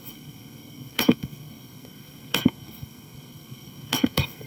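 Computer mouse button clicking: single sharp clicks spaced more than a second apart, then two in quick succession near the end, over quiet room tone.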